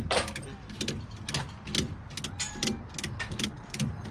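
Ratchet strap being cranked tight, a run of sharp, irregular metallic clicks from the ratchet's pawl.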